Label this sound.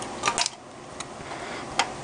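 wire cutters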